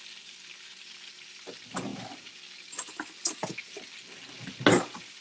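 Metal tongs and a knife clicking and scraping on a ceramic plate while cutting through crispy breaded chicken, with a sharp clatter about five seconds in. Underneath runs a steady hiss of oil sizzling in a frying pan.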